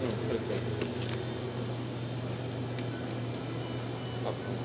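Convenience-store room tone: a steady low machine hum with a few faint clicks.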